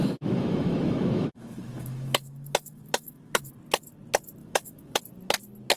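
Road noise inside a moving car for about two seconds, then rhythmic hand clapping, about two or three sharp claps a second.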